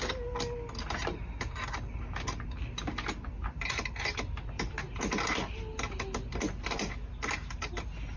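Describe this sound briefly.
Bolts, nuts and washers being fitted and tightened on the basketball backboard's metal top bracket: scattered sharp metal clicks and clinks, some in quick runs.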